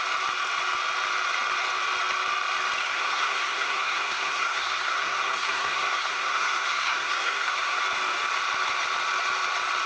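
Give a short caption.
Bench milling machine running with an end mill taking light facing cuts on a model-engine casting.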